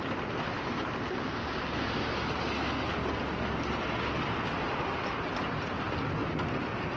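Heavy rain mixed with hail falling on paving and a parked car: a steady, dense hiss with many small ticking impacts.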